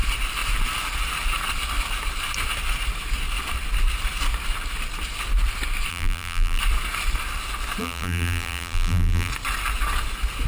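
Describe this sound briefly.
Mountain bike riding over a rough, frosty dirt trail: steady tyre and frame rattle, with low wind buffeting on the microphone and a few harder bumps.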